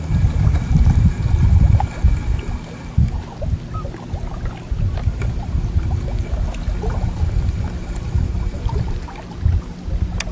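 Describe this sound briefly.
Water lapping and splashing at the edge of a lake.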